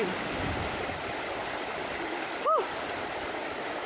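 Shallow mountain river rushing steadily over boulders and small rapids.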